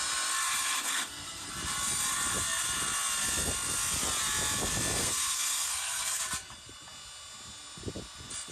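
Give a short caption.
Makita 18-volt cordless circular saw cutting repeated shallow passes, blade set half an inch deep, along a wooden door jamb to nibble away a rabbet.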